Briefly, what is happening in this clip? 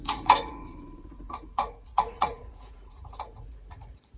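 Irregular small metallic clicks and taps of pliers working wire terminals on a steam boiler's pressuretrol.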